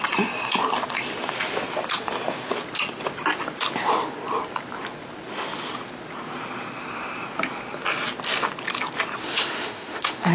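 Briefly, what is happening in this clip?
Fried chicken wings being bitten and chewed: sharp crispy crunches scattered throughout, with softer chewing between them.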